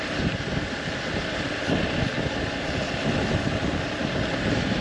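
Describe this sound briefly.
Motorcycle on the move, its engine running under heavy wind rush on the microphone.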